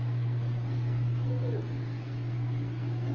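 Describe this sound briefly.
Whirlpool bathtub's jet pump running with a steady low hum over a haze of churning water.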